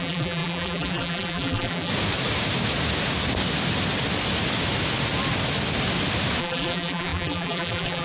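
Steady rushing of flowing water, with a single sharp click about three seconds in.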